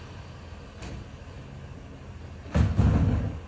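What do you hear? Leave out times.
Automated side-loading garbage truck working a street: its diesel engine running steadily.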